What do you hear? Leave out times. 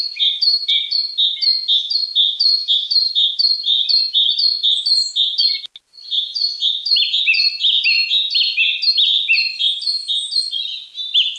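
Songbirds singing.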